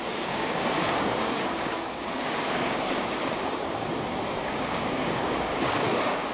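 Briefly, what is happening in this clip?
Ocean surf breaking and washing up a shore.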